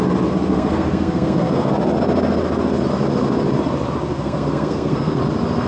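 A steady low engine rumble, like an aircraft or vehicle passing at a distance; it swells about one and a half to two and a half seconds in and eases off toward the end.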